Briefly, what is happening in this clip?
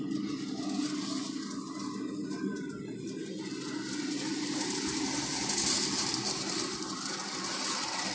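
Toy electric train running on its track.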